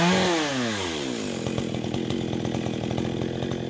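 Two-stroke chainsaw revved high, then dropping back to a steady idle about half a second in.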